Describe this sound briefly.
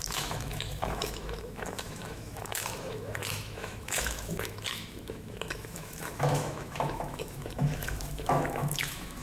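Close-miked eating: a person chewing and biting food, with many sharp, irregular mouth clicks and crunches.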